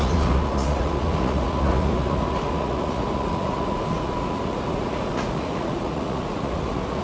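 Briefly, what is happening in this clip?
Tatra T3 tram running along the track, heard from inside the car.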